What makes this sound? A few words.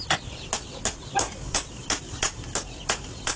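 hammer on anvil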